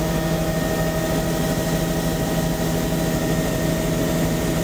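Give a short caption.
Propeller aircraft's piston engine running steadily in flight, heard from inside the cabin of the camera plane.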